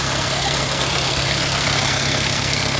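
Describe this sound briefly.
Antique car engine idling at a steady low speed with an even pulsing beat.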